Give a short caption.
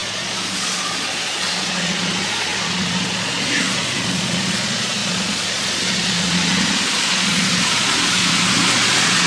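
Mack EconoDyne turbocharged diesel engine idling.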